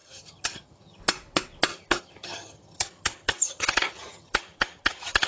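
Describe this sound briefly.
Hand hammer striking a steel billhook blade on a steel cylinder anvil.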